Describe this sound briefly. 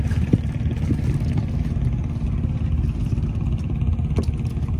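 An engine running steadily with an even hum, a few sharp knocks over it.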